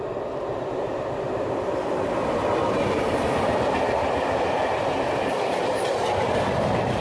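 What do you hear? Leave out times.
A freight train approaching and passing close by.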